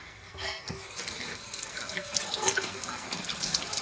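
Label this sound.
water tap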